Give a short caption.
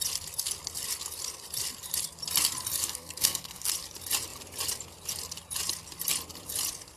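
Two nunchaku, one wooden and one metal, spun together.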